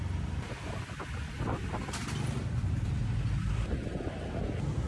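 Motorbike street traffic heard while riding along: scooter engines running with a steady low rumble.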